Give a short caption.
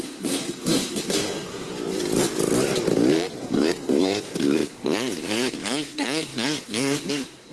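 Motocross dirt bikes riding hard past on a dirt trail, engines revving up and down again and again as the riders work the throttle and shift.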